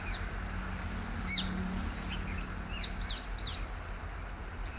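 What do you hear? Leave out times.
Birds chirping: many short, high calls scattered throughout, over a steady low rumble.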